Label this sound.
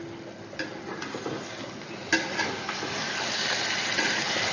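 stirring curry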